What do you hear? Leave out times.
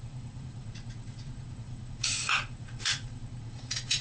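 An aluminium drink can's pull tab being opened.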